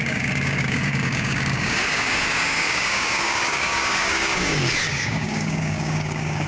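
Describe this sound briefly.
Competition drag car engines, loud throughout.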